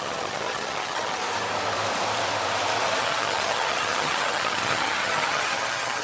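Model train running on the layout track: a steady rushing noise of the running train, with a low motor hum that comes in about one and a half seconds in as the locomotive passes close.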